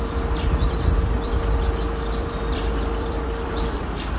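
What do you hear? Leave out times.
Trackside outdoor ambience: many short bird chirps over a low steady rumble.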